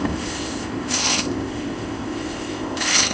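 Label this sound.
crankshaft turning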